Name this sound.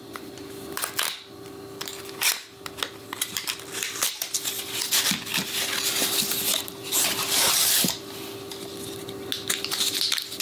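foil wrapper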